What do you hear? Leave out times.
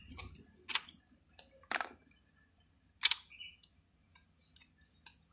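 Sharp clicks and small plastic rattles from the opened angle grinder's switch and housing parts being handled and pulled apart.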